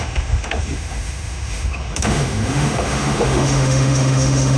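Spray pump of a DJI Agras T30 agricultural drone starting with a click about two seconds in, then running with a steady electric hum while the nozzles mist spray during a ground test of the spray line; it cuts off at the very end. A sharp click sounds just after the start, and insects tick faintly behind.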